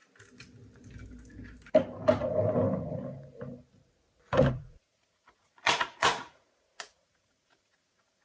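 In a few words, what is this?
marbles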